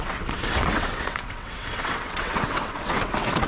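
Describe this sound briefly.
Mountain bike being ridden down a rough dirt trail: a steady rush of tyre and riding noise with frequent knocks and rattles from the bike over rocks and roots, and heavy wind buffeting at the bottom end.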